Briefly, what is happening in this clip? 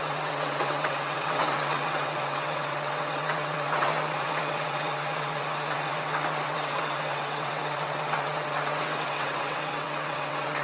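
A 38 m truck-mounted ladder lift running as its carriage travels on the extended ladder, with a steady mechanical hum.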